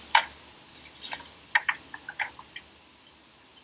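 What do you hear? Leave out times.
A series of irregular clicks and taps.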